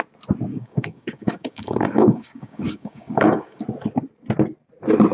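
Cardboard shipping case being handled and an inner carton slid out of it: irregular short scrapes, creaks and taps of cardboard on cardboard.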